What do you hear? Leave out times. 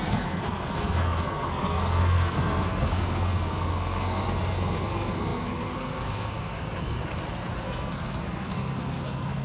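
DAF XG+ truck's diesel engine running as it pulls closer.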